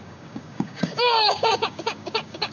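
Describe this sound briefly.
Toddler laughing in a string of short bursts.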